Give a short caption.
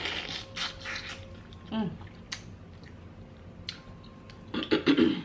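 Close-miked eating.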